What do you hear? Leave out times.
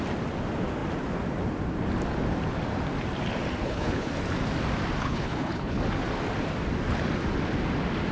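Ocean surf breaking and washing over shoreline rocks in steady surges, with wind buffeting the microphone.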